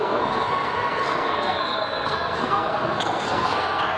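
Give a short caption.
Basketball game sounds in a large, echoing gym: a ball dribbling on the hardwood court amid a steady background of players' and spectators' voices.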